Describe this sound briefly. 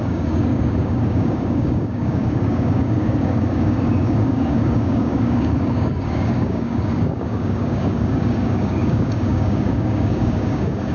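Steady engine and tyre noise heard from inside a vehicle cruising on a highway, a low, even drone.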